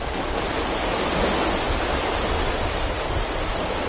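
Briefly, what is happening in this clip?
Small sea waves washing onto a beach.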